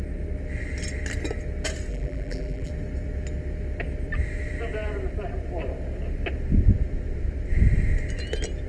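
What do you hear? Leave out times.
Window glass of a burning room breaking and clinking.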